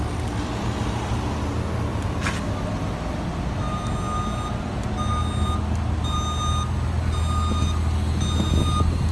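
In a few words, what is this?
reversing alarm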